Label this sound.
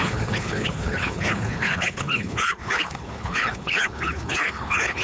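duck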